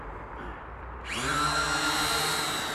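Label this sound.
drone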